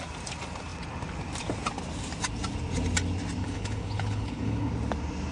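Steady low hum of a car engine, swelling slightly in the middle, with scattered small clicks and rustles from a paper food tray being handled.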